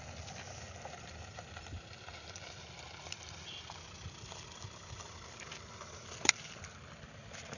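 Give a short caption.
A steady low outdoor rumble with a few scattered sharp clicks.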